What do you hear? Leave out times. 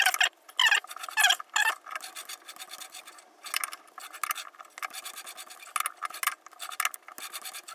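Four-jaw lathe chuck being turned by hand and its jaws adjusted to true up a stainless steel bar against a dial indicator.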